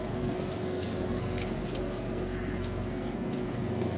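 Steady mechanical drone: a constant low hum with a held tone, over a wash of background noise.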